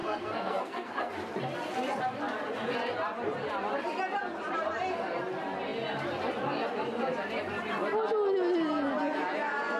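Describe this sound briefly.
Crowd chatter: many voices talking over one another at a steady level in a large room.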